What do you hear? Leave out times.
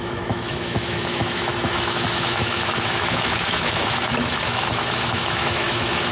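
Samosas deep-frying in hot oil in a stainless-steel pan.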